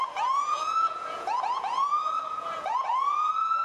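A siren sounding loudly in repeated cycles: a few quick rising chirps, then a longer tone that rises and holds, three times over.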